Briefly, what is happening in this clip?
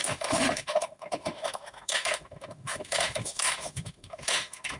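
Computer keyboard being typed on: irregular key clicks and taps at an uneven pace.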